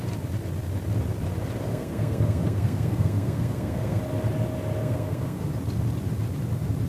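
Engine and road noise inside a moving Suzuki car's cabin: a steady low rumble.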